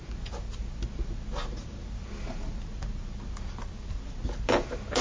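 Light clicks and taps of stamping supplies being handled on a desk, including a small ink pad and the clear acrylic lid of a stamping platform, ending in two sharper clicks about half a second apart.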